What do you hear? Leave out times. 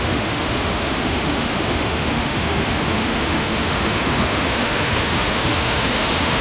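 Waterfalls.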